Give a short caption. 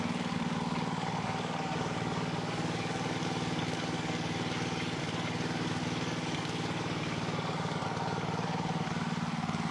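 Briggs and Stratton engine of a Clarke portable generator running steadily at governed speed. Its freshly repaired governor is holding the revs, and the engine sounds pretty good.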